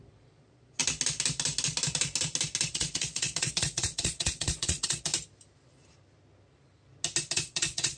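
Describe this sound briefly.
Clockwork mechanism of a 1950s Köhler tin wind-up Easter bunny clicking rapidly and evenly as the toy hops across a wooden tabletop.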